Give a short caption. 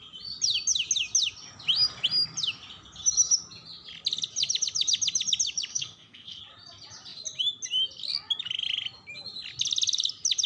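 Domestic canary singing.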